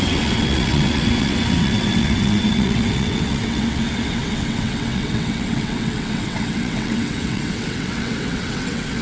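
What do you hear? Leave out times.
Czech-built 'Nurek' diesel-electric locomotive pulling a passenger train away from a standstill under power.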